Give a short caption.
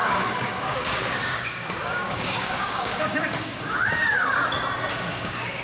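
Badminton play in a large echoing hall: repeated sharp racket-on-shuttlecock hits and footwork on the court, with voices from players on the surrounding courts.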